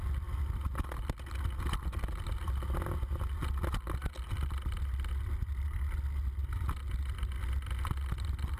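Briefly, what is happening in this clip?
Steady low rumble of wind and vibration on an action camera moving fast down a rough dirt forest trail, with frequent short knocks and rattles from the bumps.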